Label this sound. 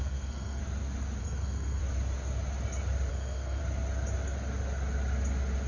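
golf putt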